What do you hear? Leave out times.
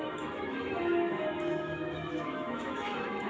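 Change ringing on Bristol Cathedral's ring of eight church bells (21 cwt tenor, tuned to E-flat), heard from the ringing chamber below. The bells strike one after another in continuous rows, each row stepping down in pitch.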